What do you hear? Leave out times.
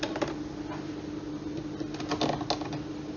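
A pen scratching and tapping on a white nylon chopping-board pad as it marks round metal leg supports, in faint, irregular clusters of small clicks.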